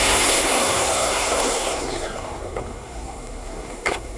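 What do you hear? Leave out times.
Festool HKC 55 cordless circular saw, fitted with a cutter set for grooving, spinning up with a rising whine, cutting a groove along a timber beam on its guide rail.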